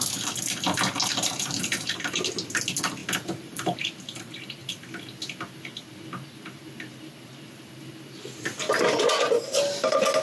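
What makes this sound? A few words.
pouring water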